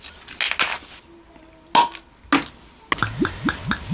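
Twist cap of a glass brandy bottle clicking open, with a sharp ringing clink about two seconds in. From about three seconds in, brandy glugs out of the narrow bottle neck into a small shot glass in a quick, even rhythm of about six glugs a second.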